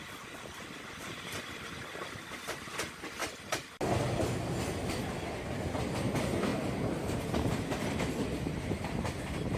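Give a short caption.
Passenger train running along the track, heard from an open carriage window: steady rumble and rushing air with wheels clacking over rail joints.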